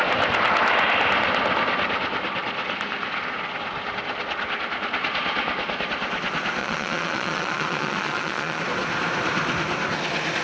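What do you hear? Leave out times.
Kaman K-MAX heavy-lift helicopter with intermeshing twin rotors, hovering and manoeuvring overhead with a long line.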